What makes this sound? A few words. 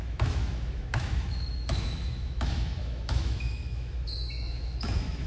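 basketball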